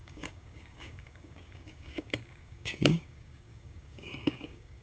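A pry tool working along the edge of a laptop keyboard, with about five faint, sharp clicks as the keyboard's retaining latches snap free.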